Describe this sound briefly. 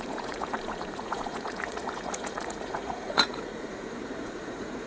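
Thick tomato stew bubbling and plopping in a metal camping pot.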